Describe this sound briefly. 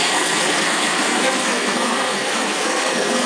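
A steady, even mechanical rushing noise with no clear rhythm, of the kind a running engine or workshop machinery makes.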